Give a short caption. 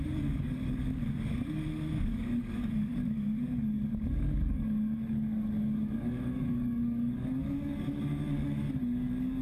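Rallycross car engine heard from an onboard camera, running hard and loud at high revs, its pitch rising and falling again and again through gear changes and corners, over a steady wash of wind and road noise.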